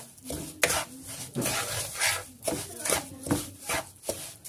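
Wooden spoon scraping and stirring roasted semolina and brown sugar around a pan, in quick repeated strokes about two a second.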